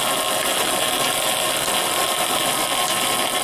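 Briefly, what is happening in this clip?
HO-scale model Shay locomotive running, its electric motor and geared drive giving a steady hum and whine whose pitch shifts a couple of times, with a few scattered clicks.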